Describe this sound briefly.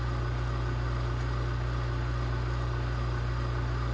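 Sputter coater running mid-cycle: a steady, unchanging low mechanical hum from its vacuum pump, holding the chamber at low argon pressure while the plasma sputters gold onto the samples.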